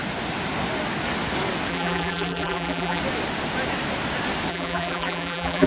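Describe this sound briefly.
Steady rushing of a massive waterfall close at hand, water pounding into the river below and throwing up spray, with wind on the microphone.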